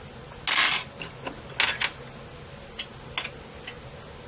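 A short scratchy scrape about a second in, then a sharp click and a few fainter ticks, from the small plastic and metal parts of an opened third-generation iPod being handled by hand.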